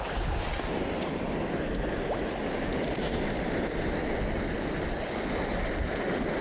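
Wind buffeting the microphone with a low rumble over the steady wash of surf on a reef, and a single faint click about three seconds in.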